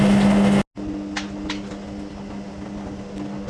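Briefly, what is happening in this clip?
Water sloshing and splashing in a plastic tub as hands wash dates, with drips and sharp little splashes as handfuls are lifted.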